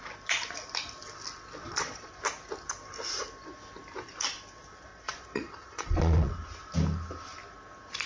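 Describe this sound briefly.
Close-miked eating with the hands: wet lip smacks and chewing clicks, scattered and irregular.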